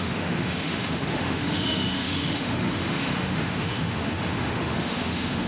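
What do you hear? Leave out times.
Steady street traffic noise, engines running, with a low hum that holds throughout and a few short clicks and clatters scattered over it.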